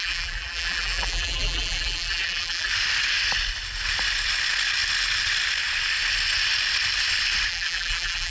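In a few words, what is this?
skis on snow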